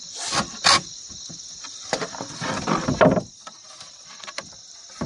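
Insects chirring steadily in a high, unbroken band, with several bursts of rustling and a sharper knock about three seconds in.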